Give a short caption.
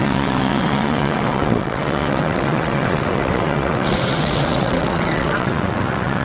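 Road and traffic noise heard from a moving motor scooter in city traffic: a steady rush of wind and tyres, with the scooter's engine and passing motorbikes and cars.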